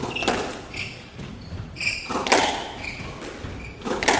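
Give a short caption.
Squash rally.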